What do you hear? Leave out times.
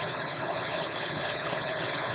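Pilatus PC-12 NG's Pratt & Whitney PT6A turboprop engine starting.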